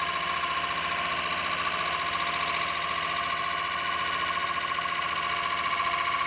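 CNC wood lathe running: a steady machine noise with a strong, even whine through it.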